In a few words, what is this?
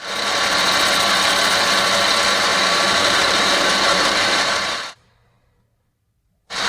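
lathe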